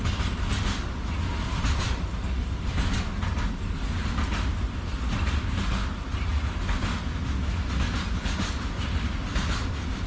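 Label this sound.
freight train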